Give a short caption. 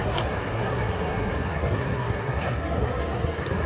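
Steady low rumble from a heritage train standing at a station platform, with a few faint clicks.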